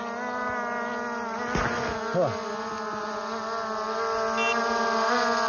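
Quadcopter drone hovering overhead as it is brought in to land, its propellers making a steady high buzz that shifts a little in pitch. A sharp click comes about one and a half seconds in, and a brief falling tone follows just after.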